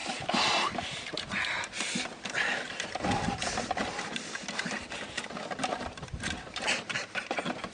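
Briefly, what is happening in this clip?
Fire lit by hand drill: a wooden stick spun fast back and forth between the palms, its tip grinding against wood, a quick, continuous scraping rub.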